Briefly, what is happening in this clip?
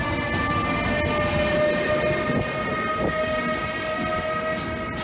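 Siemens Vectron electric locomotive passing with its freight wagons, its traction whine rising slowly in pitch as it gathers speed.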